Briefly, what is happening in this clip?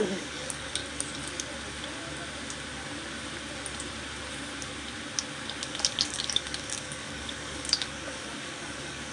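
Breaded potato croquettes deep-frying in a pan of hot oil, a steady sizzle, with sharp clicks and taps from wooden chopsticks against the croquettes and pan coming in brief clusters a few times as they are turned.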